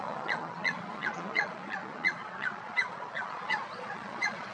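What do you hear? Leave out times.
Eurasian coot calling.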